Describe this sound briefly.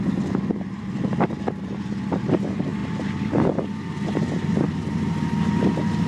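Union Pacific diesel locomotives pulling a loaded rock train away under power.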